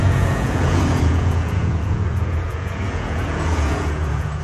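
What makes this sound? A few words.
engine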